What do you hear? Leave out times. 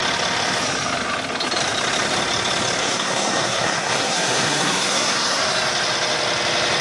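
Semi truck's yellow-painted Caterpillar diesel engine running at idle with the hood open.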